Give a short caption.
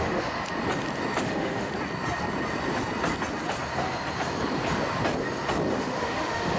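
Indian Railways passenger train running, heard from an open coach doorway: steady wheel-and-rail rumble with clicks over the rail joints, and a thin high squeal of the wheels as the train rounds a curve.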